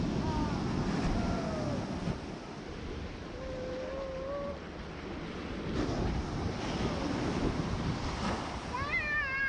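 Small ocean waves breaking and washing up the sand in a steady rush of surf. A few faint gliding voice-like calls sound over it, and a shrill wavering call comes near the end.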